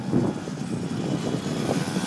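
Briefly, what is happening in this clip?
Small quad bike engines buzzing as the quads ride round a dirt track, heard from a distance, their pitch wavering as they speed up and slow down.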